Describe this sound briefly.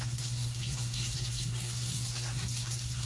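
Potato-filled corn tortilla tacos frying in shallow hot oil in a skillet.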